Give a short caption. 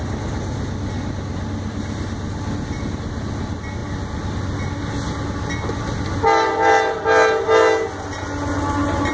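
Freight locomotive's air horn sounding over the steady low rumble of an approaching train.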